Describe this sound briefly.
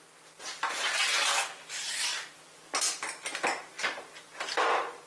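Hands working blue painter's tape and a steel putty knife along the edge of a table leaf, prying up loose veneer so glue can be got under it.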